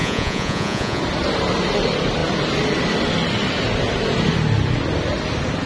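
Steady hiss with a low rumble beneath: the ambience of a street-side crepe stall with a hot griddle in use.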